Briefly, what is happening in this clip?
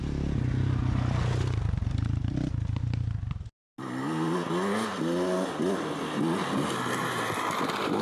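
Dirt bike engines revving hard, their pitch repeatedly climbing and dropping, in several clips joined by abrupt cuts.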